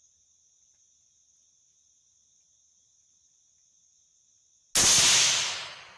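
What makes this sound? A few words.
gunshot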